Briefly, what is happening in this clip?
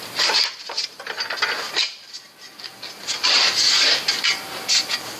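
Slip roll machine rolling a sheet-metal bicycle mudguard into a curve.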